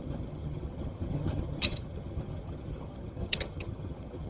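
Snap-fit plastic case of a small USB card reader being pried apart with a plastic pry tool: a few sharp plastic clicks and snaps, one about two seconds in and a quick pair near the end, over faint handling.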